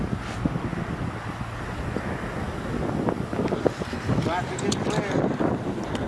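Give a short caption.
Wind buffeting the microphone over the steady low hum of a light aircraft engine idling, with faint voices.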